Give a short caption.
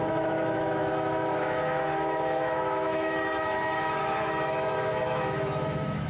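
Norfolk Southern diesel locomotives, a GP60 leading an SD40-2, approaching with their engines rumbling louder.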